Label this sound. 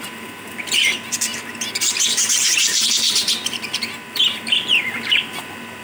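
bird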